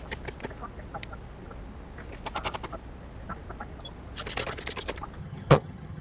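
Soft crackling and rustling from hands working through curly hair close to the microphone, in two short flurries, with one sharp click just before five and a half seconds in.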